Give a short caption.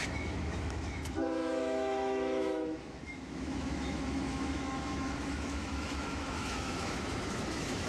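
Freight train's GE ES40DC lead locomotive blowing its horn in a series of blasts, several of them long, for a grade crossing.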